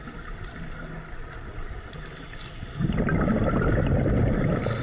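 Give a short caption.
A scuba diver's regulator breathing underwater.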